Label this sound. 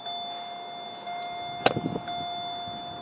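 car warning chime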